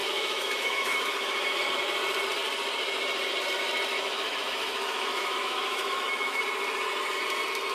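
Large-scale model diesel locomotive running along garden railway track, hauling a long freight train: a steady mechanical hum.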